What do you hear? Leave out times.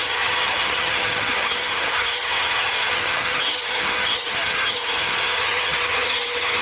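Electric angle grinder running with a steady high hum, its pitch sagging briefly now and then as the disc is pressed into water buffalo horn. Rasping grinding noise rides over the hum while the horn is shaped into a karambit blade.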